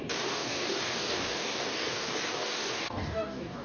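A loud, steady rushing hiss that starts abruptly just after the start and cuts off abruptly about three seconds in.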